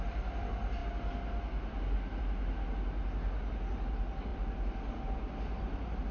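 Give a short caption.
Tokyo Metro 02 series subway car (02-545) running at speed, heard from inside the car: a steady rumble of wheels on rail with a steady tone running through it.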